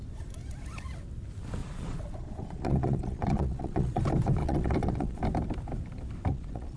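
Water splashing and irregular knocks against a kayak, getting busy about two and a half seconds in, over a steady low rumble.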